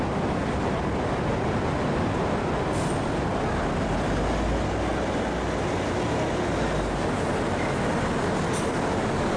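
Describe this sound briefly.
Steady city street traffic noise.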